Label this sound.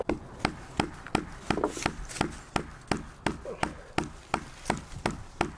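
baton on knife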